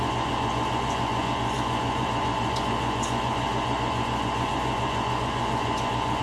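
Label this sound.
machine hum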